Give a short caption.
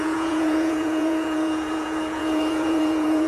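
Handheld 21 V cordless electric air blower running steadily: a high motor whine over rushing air.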